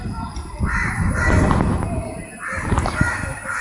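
A crow cawing twice in the background: two harsh calls, about a second in and again near three seconds.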